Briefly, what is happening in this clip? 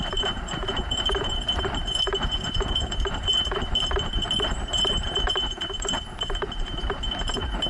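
A dog running at a steady lope on a dirt trail, heard from a camera strapped to its back: a fast, even rhythm of footfalls and harness jostling, with metal jingling in time with each stride.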